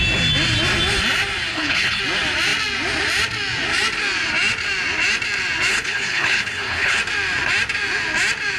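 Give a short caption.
A crowd of motorcycles revving their engines over and over, many throttle blips overlapping, each rising and falling in pitch.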